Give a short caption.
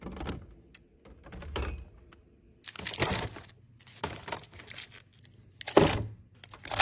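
Bottles and plastic-wrapped packs being set down on plastic fridge shelves and into clear plastic bins, making irregular knocks, clinks and crinkles of packaging.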